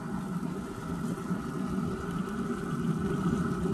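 Steady mechanical hum with a thin whine on top, from the Pit Boss Tailgater pellet grill running at temperature: its combustion fan blowing into the fire pot.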